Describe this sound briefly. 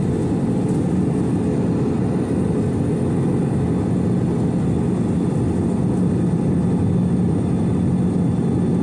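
Steady, unchanging drone of an Airbus A321-211 airliner's CFM56 jet engines and airflow, heard from inside the cabin, with a constant low hum.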